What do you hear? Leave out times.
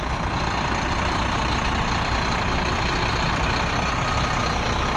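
Renault tractor unit's diesel engine running steadily as the truck is driven round a tight turn.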